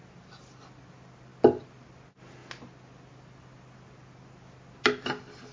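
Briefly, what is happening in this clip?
Small plastic toy bowl knocked against the table a few times.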